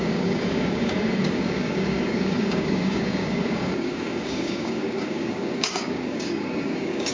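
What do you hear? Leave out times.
Belt grinder running and grinding steel: a steady hiss over a constant whine from the machine.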